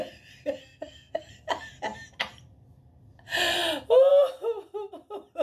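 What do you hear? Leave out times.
A woman laughing hard in a long run of short bursts.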